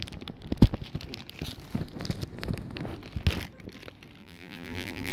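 Clear plastic packaging bag crinkling and rustling as it is handled with an HDMI cable inside, in irregular crackles that thicken near the end, with a couple of dull knocks.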